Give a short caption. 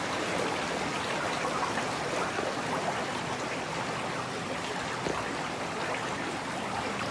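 Shallow mountain creek babbling over stones and gravel: a steady, unbroken rush of running water.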